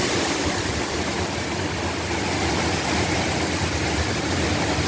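Steady rush of storm wind and rain, with a low rumble of wind buffeting the microphone.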